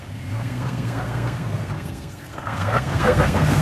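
Toyota Tacoma pickup's engine running at low crawling revs over boulders, then revving harder about three seconds in as a tyre spins and scrabbles on rock and loose dirt.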